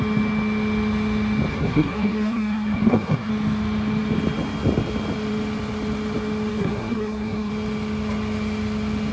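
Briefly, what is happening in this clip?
A flatbed tow truck's engine running with a steady, unchanging hum, with occasional short knocks and rustles close by.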